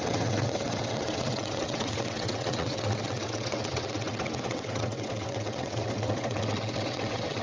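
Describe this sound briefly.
Electric motor and mechanism of a LEGO Technic dual water pump model running with a fast, steady mechanical clatter and buzz.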